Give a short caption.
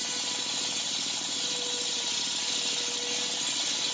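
Engine-driven circular sawmill blade ripping a log of African wood (kayu afrika) into boards, the engine running steadily under load.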